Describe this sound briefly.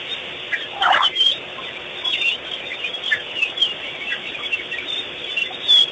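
Wild birds calling at dusk: a scatter of short chirps and twitters.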